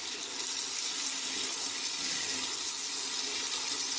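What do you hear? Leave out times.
Water from a bathroom faucet running steadily into a sink basin and splashing around the drain.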